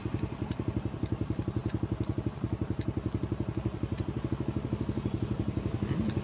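A small engine idling steadily with a fast, even pulse, and a few faint sharp ticks over it.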